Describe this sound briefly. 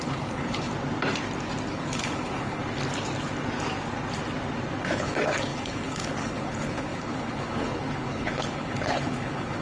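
Two wooden spatulas stir and toss farfalle and spinach through a creamy sauce in a frying pan, with a few sharp knocks of wood on the pan over a steady low sizzle.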